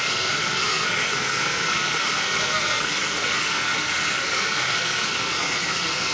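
An engine running steadily under a continuous hissing rush, with a faint held whine; nothing starts, stops or changes.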